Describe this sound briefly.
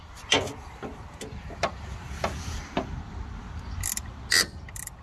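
Steel wrenches and a socket ratchet clinking and knocking against the car's sheet metal as they are picked up, set down and worked on the pump bolts.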